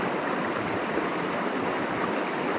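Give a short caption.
Mountain stream rushing steadily over rocks in a shallow riffle.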